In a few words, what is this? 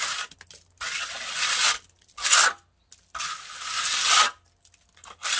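trowel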